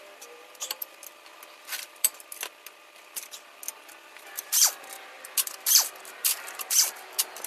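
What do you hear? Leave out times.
Metal clicks and clinks from hand tools and axle parts being handled.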